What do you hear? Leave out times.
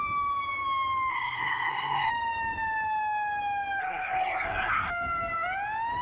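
Fire engine siren on wail.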